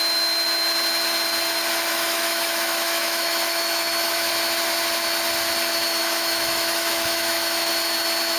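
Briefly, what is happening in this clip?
Air blower forcing air through a hose into the compressor of a homemade turbojet built from a Garrett GT2052 turbocharger, spinning the turbo up for a start: a steady motor hum with a high, even whine from the spinning turbo.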